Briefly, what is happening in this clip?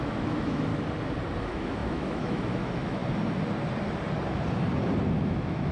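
Airbus A321-200's twin jet engines at take-off power as the airliner rolls down the runway, lifts off and climbs away.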